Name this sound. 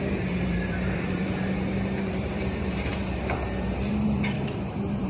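lorry engine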